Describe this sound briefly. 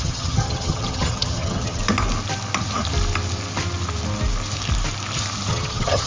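Sliced onions frying in oil in a non-stick wok, sizzling steadily, with a spatula stirring them and knocking against the pan a few times.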